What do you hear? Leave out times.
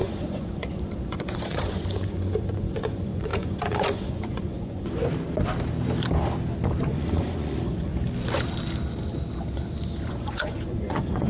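Steady low hum of a bow-mounted electric trolling motor on a flats boat.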